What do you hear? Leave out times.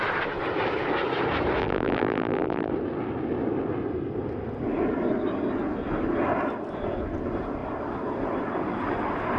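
BAE Hawk Mk.51A jet trainer's Rolls-Royce Turbomeca Adour turbofan running hard on a display pass, a continuous jet noise.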